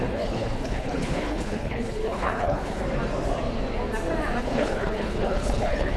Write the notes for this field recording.
A short 10 minute meditation in the study area on the mezzanine floor above the cafe at the Headington campus of Oxford Brookes University. (Sennheiser 8020s either side of a Jecklin Disk to a SD MixPre6)